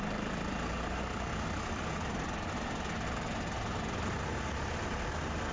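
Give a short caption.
Junior Rotax kart's 125cc two-stroke engine running on track, loud and continuous. Its pitch holds steadily for long stretches.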